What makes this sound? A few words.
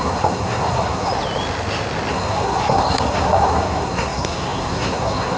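bird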